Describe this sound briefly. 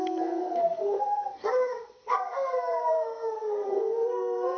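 A German Shepherd dog howling along with a man who is howling too.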